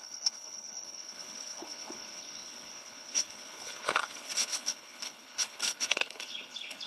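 A high, steady insect trill that fades away over the first half, with a few sharp crunches from a Galápagos giant tortoise biting into small manzanillo fruits, the loudest about halfway through.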